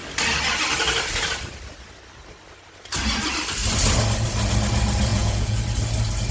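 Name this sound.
car engine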